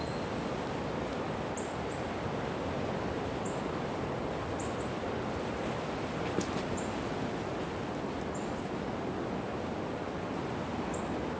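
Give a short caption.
Steady rushing outdoor background noise in pine woods.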